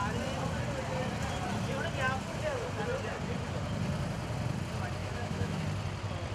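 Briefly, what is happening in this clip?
Several motorcycle engines idling together at a start line, a steady low rumble, with people talking over it.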